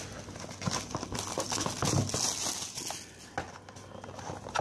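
Plastic shrink wrap crinkling and tearing as it is stripped off a trading card box, with dense sharp crackles in the first three seconds and only a few scattered clicks after.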